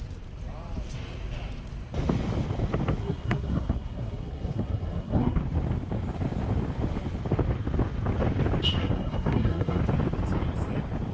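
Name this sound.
vehicle wind noise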